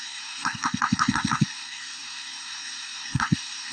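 Computer mouse button clicking: a quick run of about six clicks half a second in, then a few more clicks near the end.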